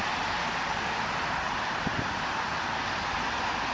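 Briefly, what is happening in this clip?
Steady roar of highway traffic, an even wash of tyre and engine noise with no single vehicle standing out.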